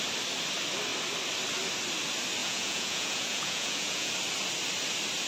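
Waterfall: a loud, steady rush of falling water with no break.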